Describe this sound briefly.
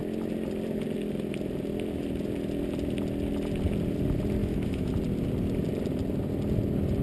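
Mountain bike rolling downhill on a dirt road: a steady rumble of tyres and frame vibration with wind on the mounted camera's microphone. A humming tone drifts slowly up and down in pitch, and a few light knocks come from bumps in the track.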